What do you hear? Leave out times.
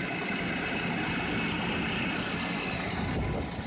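Land Rover Range Rover P38's 4.6 V8 engine idling steadily just after starting, with a noise that the owner suspects may be a spun bearing but is not sure.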